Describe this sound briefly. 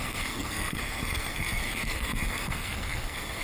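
Water lapping and splashing softly against a kayak hull as it moves across calm sea.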